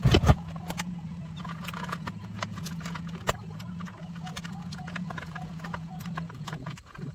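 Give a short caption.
Scattered clicks, knocks and rattles of parts and tools handled in a car's dashboard.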